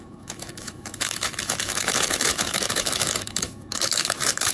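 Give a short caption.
Crinkling and tearing of the plastic seasoning packets and lid of an instant ramen cup as they are handled and pulled open, in two long stretches of dense crackle with a pause between.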